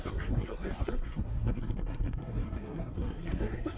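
Wind buffeting the microphone, a steady low rumble, under a group of people talking nearby.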